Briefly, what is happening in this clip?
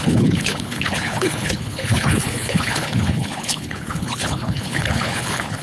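Water splashing and dripping as a gill net is pulled in by hand, with scattered small splashes and taps over a low rumble.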